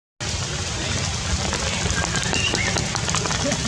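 Rain on tree foliage: a steady hiss with irregular sharp taps of drops striking leaves, more of them in the second half. The sound cuts out for a moment at the very start.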